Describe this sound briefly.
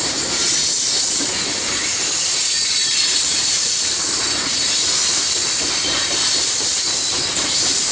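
Freight train of steel coal hopper cars rolling steadily past close by, wheels rumbling on the rails with a steady high-pitched wheel squeal.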